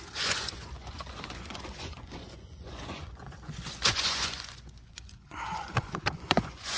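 Brown paper bag crinkling and rustling in a hand in several bursts as it is lit and pushed into a fire pit, with a few sharp clicks near the end.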